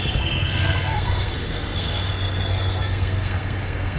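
Road traffic ambience: a steady low hum of vehicles running, with faint distant voices and a thin, steady high-pitched whine over it.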